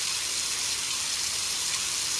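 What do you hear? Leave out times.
Impact rain gun sprinkler spraying water with a steady hiss.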